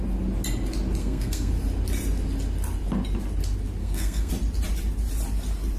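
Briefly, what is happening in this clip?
Eating utensils clicking and clinking against dishware as food is picked up and eaten, in scattered single knocks over a steady low hum.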